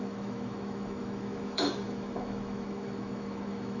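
Needle-nose pliers crimping the hooked leads of an LED and a resistor closed: one sharp click a little under two seconds in, then a much fainter tick, over a steady low hum.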